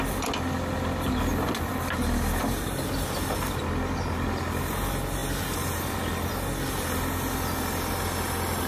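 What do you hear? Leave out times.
Manitou backhoe loader's diesel engine running steadily while its backhoe arm digs a trench in sand.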